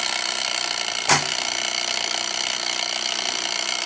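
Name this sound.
starter panel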